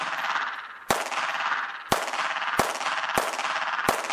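Frommer 37M pistol firing 9mm Browning short rounds: six shots, the first three about a second apart, then quicker. Each shot is followed by a long ringing echo.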